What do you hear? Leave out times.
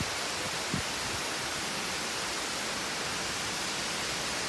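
Steady hiss of a waterfall falling, an even unbroken rush with no rise or fall.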